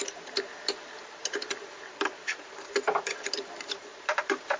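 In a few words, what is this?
knife sharpener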